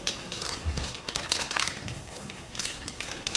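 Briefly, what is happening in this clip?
Small wrapper or packaging crinkling in a person's hands: quick, irregular crackles.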